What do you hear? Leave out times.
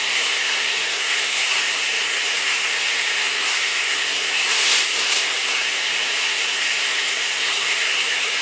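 Bristle paintbrush rubbing acrylic paint onto a stretched canvas, over a steady hiss and a faint steady hum.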